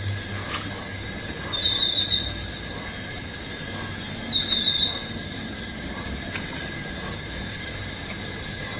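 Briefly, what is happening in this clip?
Forest insects: a steady high buzzing chorus.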